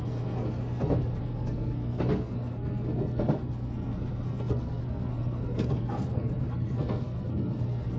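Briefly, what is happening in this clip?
JR Kyushu 783 series limited-express electric train running at speed.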